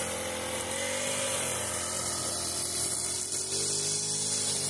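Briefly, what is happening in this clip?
Honda four-stroke petrol brush cutter running at working speed, cutting grass with its trimmer head.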